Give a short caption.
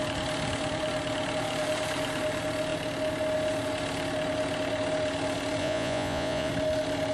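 An engine running steadily with a constant whine.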